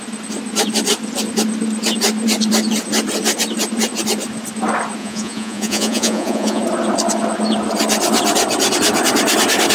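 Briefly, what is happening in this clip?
Hand pruning saw cutting through a live lychee branch, a run of back-and-forth rasping strokes on the wood.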